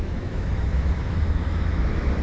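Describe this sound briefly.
City street traffic: a steady wash of car engine and tyre noise with a heavy low rumble.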